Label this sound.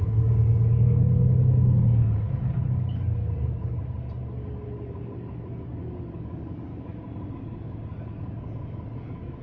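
bus engine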